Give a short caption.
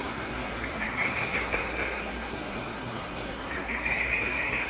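Outdoor ambience with insects chirping.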